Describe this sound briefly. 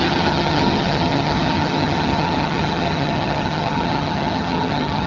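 Berlin S-Bahn electric train pulling into the platform.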